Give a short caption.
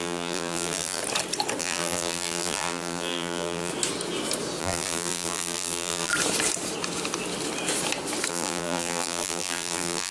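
Thin plastic bag crinkling and crackling as gloved hands handle it.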